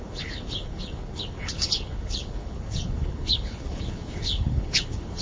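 Small birds chirping at a ground feeding spot: a dozen or so short, sharp chirps, irregularly spaced, over a steady low rumble.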